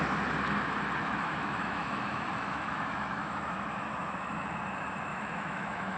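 Road traffic: a steady rush of tyre and engine noise from vehicles on the road, easing off slowly, with a low steady engine hum underneath.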